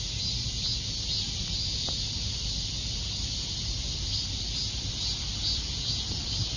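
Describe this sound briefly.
Chorus of many cicadas calling at once: a loud, steady, high-pitched drone with no breaks.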